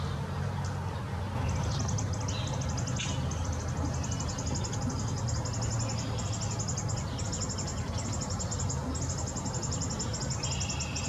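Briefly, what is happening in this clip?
Backyard songbirds calling.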